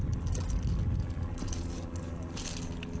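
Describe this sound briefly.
Pliers and a metal lure's hooks clicking and rattling in short, irregular clinks while a hook is worked out of a bass's mouth, with cloth rustling over a steady low hum.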